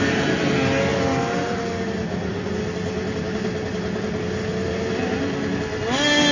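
Racing snowmobiles' two-stroke engines idling and blipping at a snocross start line. The revs rise sharply about five and a half seconds in.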